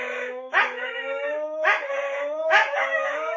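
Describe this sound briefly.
Two husky-type dogs howling at each other, with long wavering howls overlapping and broken up by sharp barks and yips.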